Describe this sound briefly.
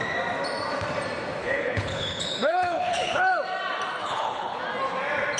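Basketball game on a hardwood gym floor: the ball bouncing as it is dribbled, sneakers squeaking, and indistinct calls from players and onlookers, all echoing in the large hall.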